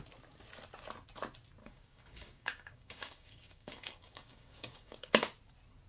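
Paper crinkling and handling noises as a spin-on oil filter and an oil bottle are picked up and set down on newspaper, with scattered small clicks and knocks. A sharper knock about five seconds in is the loudest.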